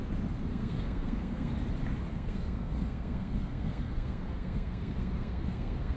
Lane, Sec., Zhongxiao E. Rd., Da'an Dist. - Walking on the road
Walking on the road, Hot weather, Bird calls, Construction noise